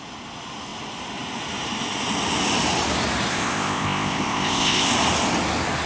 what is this
Sound effects > Vehicles
The sound of a car/cars passing. Recorded in Tampere on iPhone 14 with the Voice Memos app. The purpose of recording was to gather data from vehicles passing by for a binary sound classifier.